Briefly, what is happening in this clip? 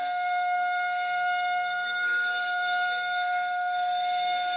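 Federal Signal 2001 rotating electromechanical outdoor warning siren sounding a steady single-tone alert signal, held at one constant pitch with its horn turning on the pole.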